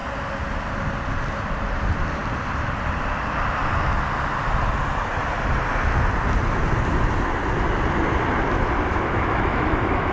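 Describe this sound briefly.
Jet airliner engine noise: a Boeing 747-400 landing and rolling out.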